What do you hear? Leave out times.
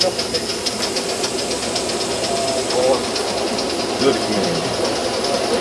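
Live-steam model of a Great Northern S-2 locomotive (Aster, gauge 1) running past with a fast, even beat of exhaust chuffs over a steady hiss of steam.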